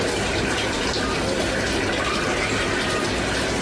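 Water running steadily from a tap into a bucket.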